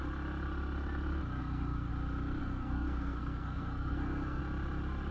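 Motorcycle engine running steadily, heard close from the bike's own handlebar-mounted camera, its note shifting about one and a half seconds in.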